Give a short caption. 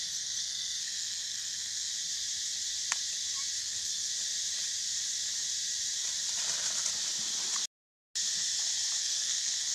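Steady high-pitched drone of an outdoor insect chorus, unchanging throughout.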